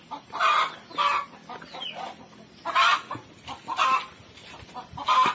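Chickens clucking: a string of short calls, roughly one a second.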